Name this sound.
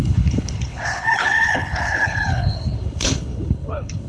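rooster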